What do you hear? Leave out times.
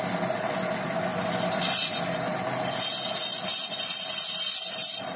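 Wood lathe motor running with a steady hum while a hand-held turning chisel cuts the spinning wooden blank.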